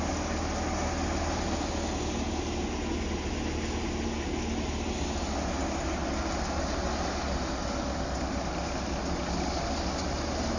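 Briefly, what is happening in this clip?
Tractor-driven paddy thresher running steadily: a constant low engine drone under the noisy whir of the threshing machine.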